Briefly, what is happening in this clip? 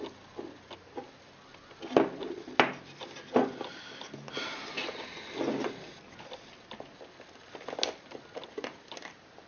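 Scattered clicks and taps of small plastic parts being handled and pressed into place as a Remington hair clipper's battery pack and circuit board are fitted back into its plastic housing.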